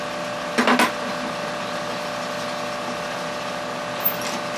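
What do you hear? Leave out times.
A small electric motor running steadily with an even hum.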